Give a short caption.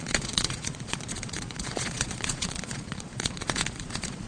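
Firewood logs burning in a fireplace, crackling with a dense run of irregular pops and snaps over the low steady rush of the flames.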